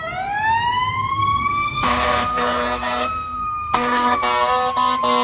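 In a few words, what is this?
fire truck siren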